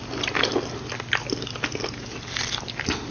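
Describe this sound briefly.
Close-miked eating: wet chewing with many small mouth clicks and crackles as crispy battered onion rings and cheesy chili fries are bitten and chewed.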